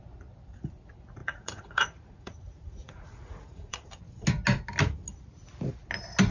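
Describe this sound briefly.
Scattered clicks, taps and knocks of small objects being handled.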